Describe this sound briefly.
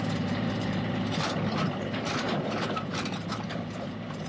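Mini excavator engine running steadily.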